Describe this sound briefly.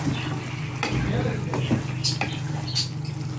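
A spatula stirring spinach in a frying pan: irregular scrapes and clacks against the pan over a soft sizzle.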